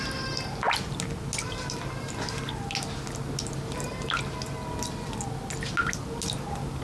Gouttes d'eau dans la grotte, des enfants discutent autour.
Tech Note : Sony PCM-M10 internal microphones.